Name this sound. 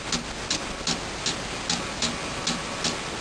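clock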